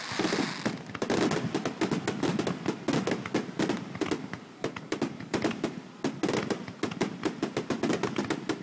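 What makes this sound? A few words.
fireworks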